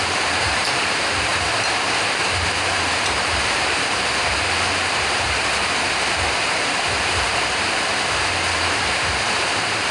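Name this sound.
background noise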